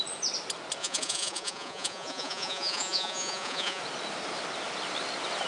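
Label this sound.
songbird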